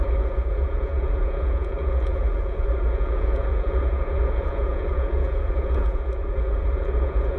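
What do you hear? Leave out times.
Wind rumbling over an action camera's microphone on a moving road bike, with tyre and road noise underneath: a loud, steady low rumble.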